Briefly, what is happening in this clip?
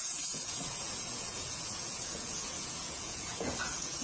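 Pork sizzling in a hot stainless steel pot as soy sauce is ladled in and stirred.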